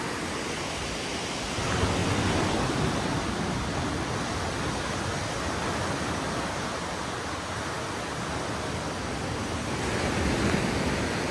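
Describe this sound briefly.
Beach ambience.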